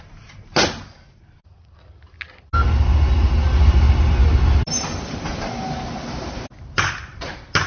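Hitachi wheel loader's diesel engine running with a loud, steady low rumble for about two seconds. It is set between shorter construction sounds: a single sharp crack about a second in, and a few sharp knocks near the end.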